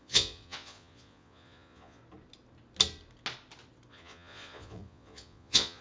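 Multi-tool pliers snipping the excess tails off nylon zip ties: three sharp snaps a few seconds apart, with lighter clicks of the tool in between.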